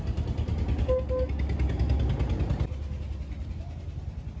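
A vehicle's engine and road rumble on the move, with two short beeps about a second in. The rumble eases a little about three seconds in.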